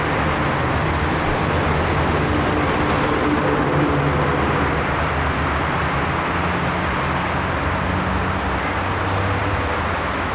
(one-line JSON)
{"title": "Tehran Province, Tehran, Dead End, Iran - Traffic", "date": "2013-07-29 00:39:00", "latitude": "35.73", "longitude": "51.42", "altitude": "1314", "timezone": "Asia/Tehran"}